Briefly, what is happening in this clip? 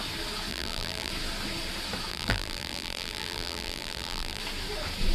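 Chopped onions sizzling in hot oil in a steel kadhai, stirred with a silicone spatula: a steady high frying hiss.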